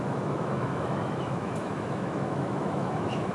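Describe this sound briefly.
Steady low rumble of distant traffic, with a few short, high bird chirps scattered through it.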